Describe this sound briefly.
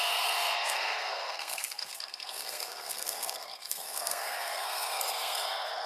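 Electric drive motor and gearbox of a 1/18-scale PRC QX-4 mini rock crawler whining under load.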